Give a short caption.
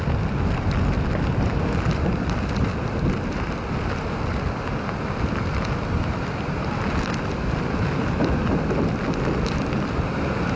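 Hurricane winds buffeting the microphone over heavy storm surf breaking, a steady dense rush of noise throughout.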